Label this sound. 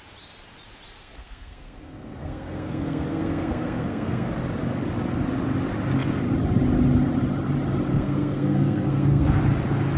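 vehicle engine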